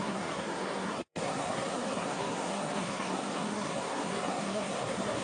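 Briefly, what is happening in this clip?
Shallow mountain river rushing over rocks and small rapids in a steady rush of water.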